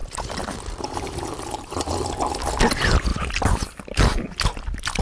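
Close-miked wet drinking sounds: liquid pouring, sloshing and dripping as a glassful is drunk, with many small wet clicks. It gets louder about two seconds in, with several heavier wet gulps in the second half.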